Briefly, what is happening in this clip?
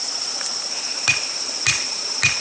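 Machete chopping and splitting green bamboo: irregular sharp knocks and cracks.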